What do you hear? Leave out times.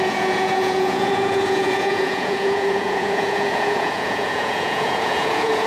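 Electric multiple-unit local train running through the station without stopping: a loud rumble of the wheels on the rails, with a motor whine that rises in pitch as it approaches.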